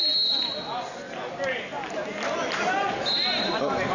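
Referee's whistle blown twice, two short, steady high blasts about three seconds apart, with spectators' voices between them.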